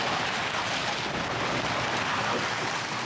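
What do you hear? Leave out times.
Ford pickup with a truck camper driving by on a gravel road: a steady wash of tyre noise crunching over gravel, with the engine's low hum underneath.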